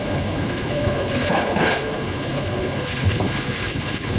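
Onion-tomato masala with freshly added ground spices sizzling as it fries in oil in a pot, stirred with a plastic spatula. The spatula scrapes and knocks against the pot twice, sharply, about one and a half seconds in.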